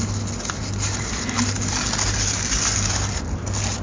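Tissue paper crinkling and rustling as it is unwrapped from a small eye loupe, a dense run of crackles that dips briefly just before the end.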